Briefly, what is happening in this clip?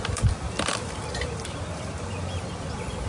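Waterside ambience.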